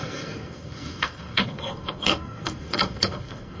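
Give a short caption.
Irregular light metallic clicks and taps of a small brass piston and a steel parallel being handled against the jaws of a lathe chuck.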